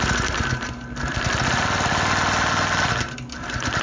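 Computer-guided Gammill longarm quilting machine stitching at speed: a fast, even run of needle strokes over a steady motor hum. It eases off briefly twice, about a second in and near the end.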